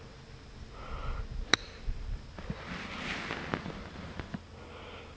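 Golf club striking a golf ball on a short chip shot: one crisp click about one and a half seconds in. It is followed by about a second of breath-like rushing noise.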